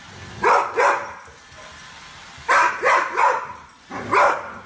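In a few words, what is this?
dog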